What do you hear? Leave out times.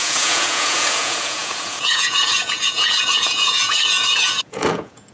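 Canned coconut milk poured into a metal karahi.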